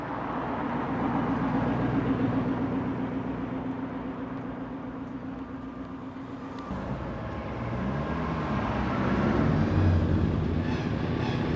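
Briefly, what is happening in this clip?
Cars driving off one after another. First a Ford GT's V8 pulls away at low revs with a steady note.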